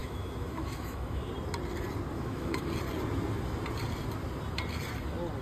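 Metal spatula stirring and scraping egg curry in a pan, with scattered light clicks of metal on metal over a steady low rumble.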